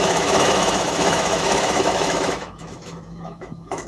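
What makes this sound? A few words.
sewing machine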